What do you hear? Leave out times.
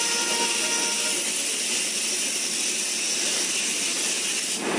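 Passenger coaches of a departing train rolling past close by.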